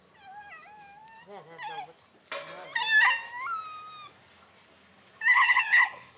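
A small animal's high, wavering whining cries in several bouts, faint at first and loudest in the last two seconds.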